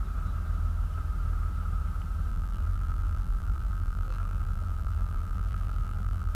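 Motorboat engine running at low speed: a steady low rumble with a faint steady whine above it, picked up by a camera mounted on the boat's stern.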